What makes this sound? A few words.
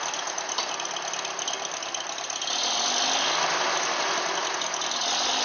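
tractor engine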